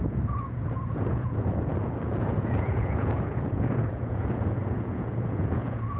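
Wind buffeting the phone microphone on the deck of a ferry at sea, over the steady low hum of the ship's engines.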